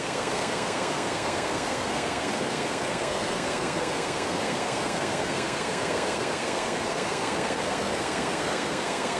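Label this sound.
river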